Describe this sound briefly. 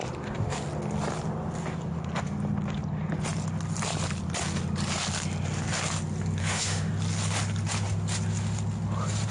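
Footsteps on grass and pavement over a car engine's low, steady hum.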